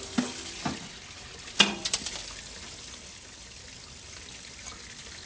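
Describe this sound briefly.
Kitchen sounds of a baby's bottle being made up: a few light clinks of glass and dishes.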